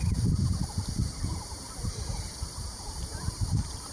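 Outdoor ambience: low, uneven rumbling, strongest in the first second and again briefly near the end, over a steady high hiss.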